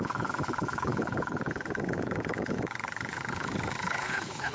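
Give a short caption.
A vehicle engine running steadily with a high whine while travelling a rough gravel road.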